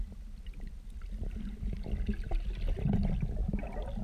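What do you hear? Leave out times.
Muffled underwater noise picked up by a camera just below the sea surface: a low, steady rumble of moving water with scattered clicks and knocks.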